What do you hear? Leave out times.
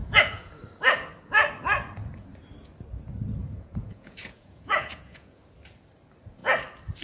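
A dog barking repeatedly in short bouts.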